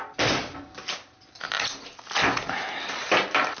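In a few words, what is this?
styrofoam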